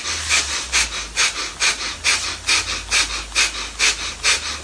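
Breath of fire: a person breathing rapidly through the nose with the mouth closed, the belly pumping out short, forceful exhales at an even pace of about two a second. The breaths are faint.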